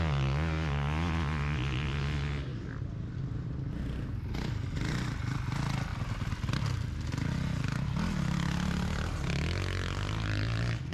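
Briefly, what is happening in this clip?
Dirt bike engines revving up and down as riders accelerate and shift along an enduro trail, the pitch rising and falling over and over.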